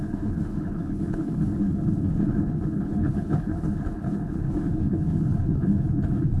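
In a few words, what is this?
car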